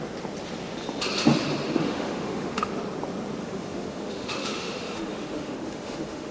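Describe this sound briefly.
Background noise of a large, echoing church hall, with a few scattered knocks and clinks.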